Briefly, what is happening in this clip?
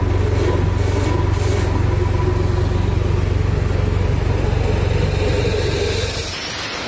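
Screw vacuum pump skid driven by an Isuzu 6HH1 six-cylinder diesel engine running steadily under test, a constant loud low drone.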